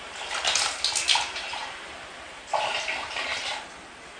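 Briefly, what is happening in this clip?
A thin jet of water from a mini brushless DC pump splashing onto a tiled floor, with water sloshing in a plastic basin: a steady watery hiss.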